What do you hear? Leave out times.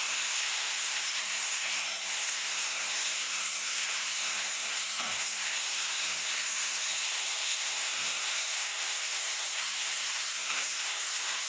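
A power tool running steadily on a tiling job: a loud, even hiss with a faint high whine, and a few faint knocks.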